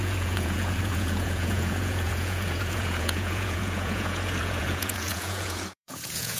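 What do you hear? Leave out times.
Motorboat engine running steadily with a low hum.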